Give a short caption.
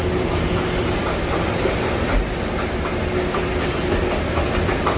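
Escalator running: a steady mechanical rumble and hum from its moving steps.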